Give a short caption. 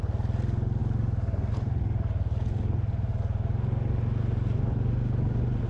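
Small motor scooter riding slowly over a rough dirt track: steady engine running under a loud, constant low rumble.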